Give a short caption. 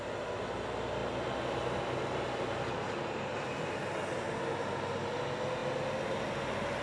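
Heavy log truck with a long empty HCT trailer combination driving past.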